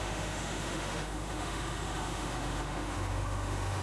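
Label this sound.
engine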